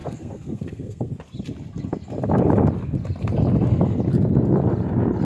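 Two dogs playing together on concrete: scuffling, with paws scrabbling and rough dog noises. It grows louder about halfway through.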